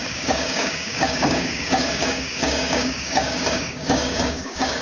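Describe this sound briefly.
Two-foot-gauge steam locomotive blowing off steam with a steady loud hiss.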